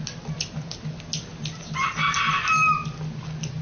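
A chicken calls once, a pitched call of about a second that breaks off about three quarters of the way through, most likely a rooster crowing. Sharp clicks from eating crisp raw green mango run throughout, over a low pulsing hum.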